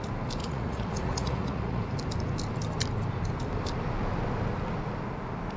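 Dry leaf litter and twigs crackling in a quick run of small sharp clicks as a pied currawong fledgling shuffles and turns on the ground, thinning out about four seconds in. A steady low hum runs underneath.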